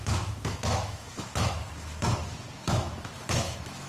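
A basketball bouncing repeatedly on paving stones, a sharp thud every half second or so.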